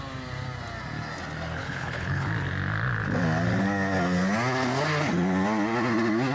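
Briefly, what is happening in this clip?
Motocross dirt bike engines revving hard, the pitch climbing and dropping again and again as the bikes accelerate, shift and back off.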